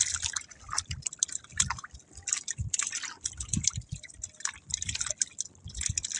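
Seawater splashing and dripping at the side of a wooden outrigger boat as a fishing handline with a hooked fish is hauled up out of the water, with a few low knocks.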